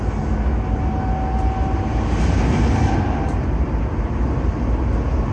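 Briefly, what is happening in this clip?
Tokyo Metro 7000-series subway train running, heard from inside the car.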